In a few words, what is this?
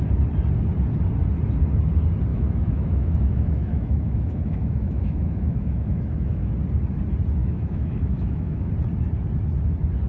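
airliner cabin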